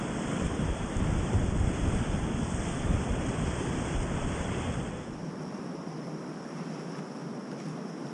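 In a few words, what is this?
river rapids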